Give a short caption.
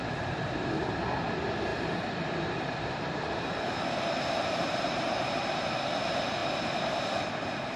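Jet engine noise on a flight line: a steady rushing sound with a thin turbine whine.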